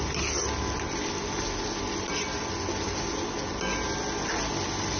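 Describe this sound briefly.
Metal spoon stirring egg bhurji in a metal wok over the heat, with a steady sizzle of frying.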